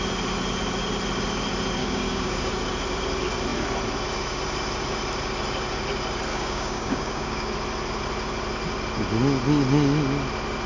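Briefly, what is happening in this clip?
Mobile crane's engine running steadily as it lifts and swings a hot tub.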